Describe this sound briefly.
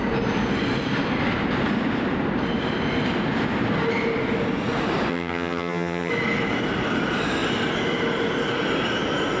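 R160A subway train pulling into an underground station.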